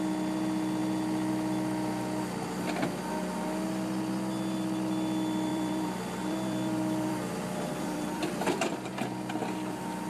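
Excavator's diesel engine running steadily with the hydraulics working the boom and bucket as it digs soil, the engine note dipping briefly under load a few times. A few sharp knocks of the bucket in the dirt, the loudest about eight and a half seconds in.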